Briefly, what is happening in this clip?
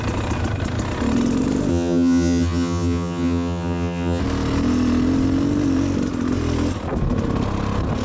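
Beta Xtrainer two-stroke dirt bike engine running as the bike is ridden, its revs rising and falling with the throttle.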